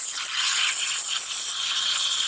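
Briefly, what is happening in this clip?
Bezzera Duo espresso machine's steam wand frothing milk in a pitcher.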